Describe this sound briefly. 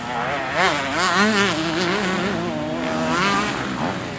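Motocross dirt bike engine revving hard, its pitch rising and falling repeatedly as the rider works the throttle, heard together with the whine of the chasing FPV drone's propellers.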